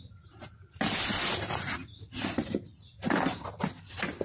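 Small cardboard box handled by hand: scraping and rubbing against the fingers and the wooden tabletop, a longer scrape about a second in followed by several short brushes.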